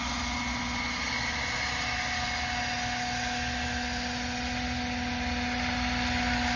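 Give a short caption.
Radio-controlled 800-size EC130 scale model helicopter in flight, its rotor and drive making a steady whine.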